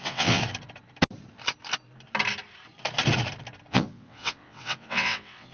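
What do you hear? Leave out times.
Electric motor of a Do All Outdoors USA Clay Trap, a battery-powered automatic wobble clay thrower, running with a steady hum and repeated mechanical clatter.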